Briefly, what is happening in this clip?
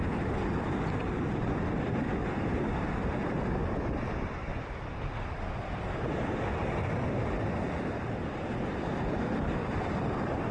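Rushing whitewater of a river rapid.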